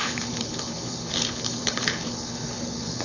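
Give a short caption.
Small plastic jewellery bag crinkling as it is torn open.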